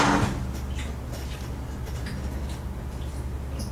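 One loud, sudden clatter right at the start that dies away within about half a second, then a low steady hum of room tone with a few faint, scattered clicks.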